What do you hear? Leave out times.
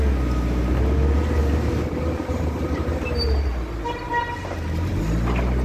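Forklift driving along with a steady drive hum whose pitch rises and falls with its speed.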